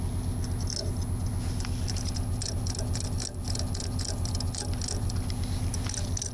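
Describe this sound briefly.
Lister D single-cylinder stationary engine running with a steady, even low beat.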